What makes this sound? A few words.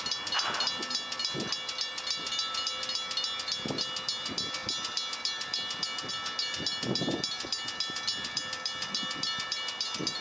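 crossing bell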